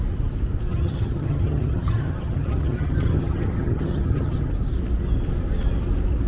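Footsteps on a paved park path, a soft tap about once a second, over a steady low rumble of outdoor background noise.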